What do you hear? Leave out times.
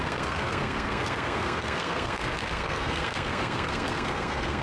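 Steady rain-like noise with faint pattering ticks: the masking track of a subliminal affirmations recording, with no words to be heard.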